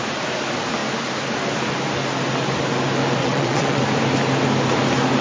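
Steady hiss with a low machine hum that sets in about half a second in and grows slowly louder, from the inclined elevator's machinery.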